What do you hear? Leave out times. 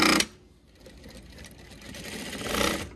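Yamata FY9300-D4 direct-drive industrial straight-stitch sewing machine stitching through two layers of webbing in short runs.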